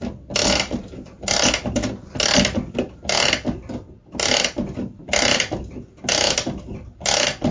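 Mainspring of a German Normandy (Bim-Bam) chime wall clock being wound with a crank key. Each turn of the key gives a short burst of ratchet clicking from the click and ratchet wheel, about one burst a second, with brief pauses between as the hand regrips.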